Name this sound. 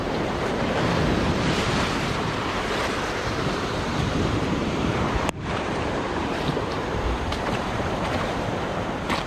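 waves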